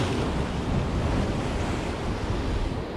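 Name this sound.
ocean waves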